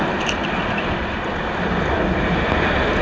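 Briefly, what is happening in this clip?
Steady low rumble of surf and wind on the microphone.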